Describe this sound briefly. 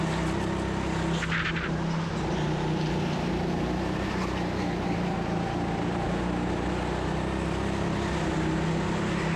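Go-kart running at speed around the track, recorded from on board, its engine note rising and falling through the laps.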